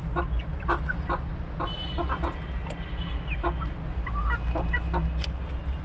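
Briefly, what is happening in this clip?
A flock of chickens clucking continually while feeding.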